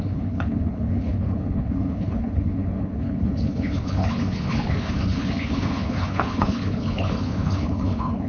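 Water running over a steady low hum, the rushing starting about three and a half seconds in.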